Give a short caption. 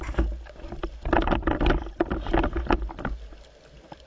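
Muffled underwater noise heard through a camera's waterproof housing: water sloshing and gurgling against the housing.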